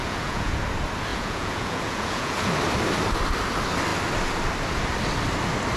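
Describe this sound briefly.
Ocean surf breaking and washing up a sandy beach, a steady rush of water.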